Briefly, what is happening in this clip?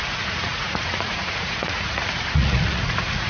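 Steady rain falling, with scattered sharper drop ticks.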